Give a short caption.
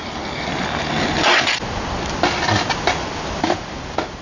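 Skateboard on brick paving.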